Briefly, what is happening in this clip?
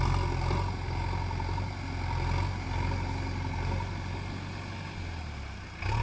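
JCB 3DX backhoe loader's diesel engine running, rising in revs for long stretches and settling back as the backhoe arm is worked.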